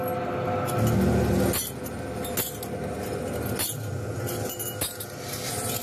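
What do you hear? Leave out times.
Metal clinking and knocking: about ten sharp clinks at uneven intervals, over a steady low background noise.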